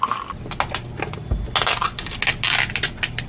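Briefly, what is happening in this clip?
A spoon scraping and tapping yogurt out of a plastic cup into a glass bowl: scattered light clicks and crinkles.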